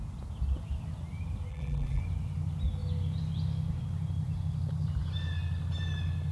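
Songbirds chirping and singing, with short whistled notes, over a loud steady low rumble.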